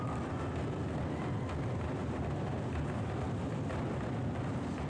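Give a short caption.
Tongan drum ensemble beating large drums with sticks, a fast, loud, continuous drumming with the strokes running together into one din.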